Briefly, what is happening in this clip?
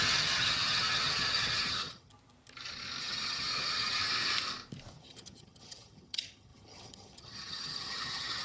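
Model Power HO-scale electric model train running on its track: a steady mechanical whirring of the small motor and wheels on the rails.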